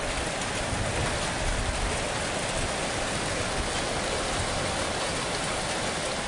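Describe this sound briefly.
Heavy rain pouring down steadily in a downpour.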